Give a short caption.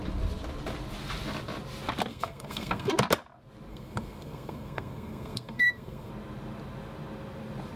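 A rice cooker's metal inner pot being handled and set in place.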